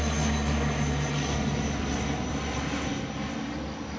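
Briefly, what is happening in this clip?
Bombardier Q300 (Dash 8-300) twin turboprop climbing out at takeoff power, its Pratt & Whitney Canada PW123 engines and propellers droning louder as it comes closer.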